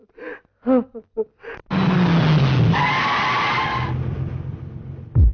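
A voice sobbing in short gasps, then a van's tyres screeching as it brakes hard to a stop, with a squealing whine over the skid. Near the end, two deep thuds about half a second apart, like a heartbeat.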